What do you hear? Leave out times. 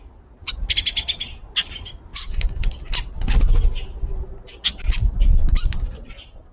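Flock of songbirds at a seed feeder: fluttering wings, sharp clicks and pecks, and short calls.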